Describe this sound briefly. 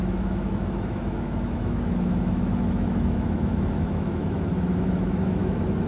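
Tangara electric train heard from inside the carriage as it pulls away and gathers speed: a steady running rumble under a motor hum whose pitch steps up in stages.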